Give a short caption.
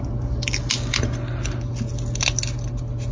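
Scattered light clicks and taps from an iPhone 8 and small tools being handled on a silicone repair mat.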